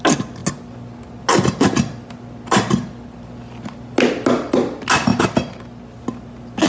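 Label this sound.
squeeze bottle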